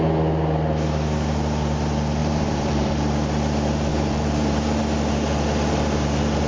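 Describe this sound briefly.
Piston engine and propeller of a light training airplane droning steadily, heard from inside the cockpit.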